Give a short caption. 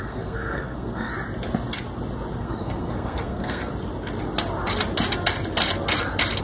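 Small sharp clicks and ticks of a drill bit being fitted into the collet of an Agni A1537 rotary tool while it is switched off. There are a few single clicks.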